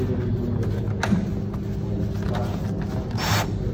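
Cordless drill being handled: one sharp click about a second in and a short hiss near the end, over a steady low hum.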